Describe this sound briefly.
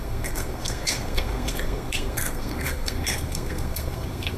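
A child chewing and crunching raw cucumber slices, with many small, irregular crunching clicks; faint.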